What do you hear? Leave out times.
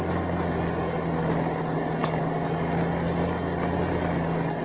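Snowmobile engine running at a steady cruising speed.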